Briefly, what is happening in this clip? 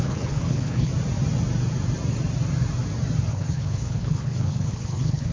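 Steady low rumbling noise with a hiss above it, unbroken throughout.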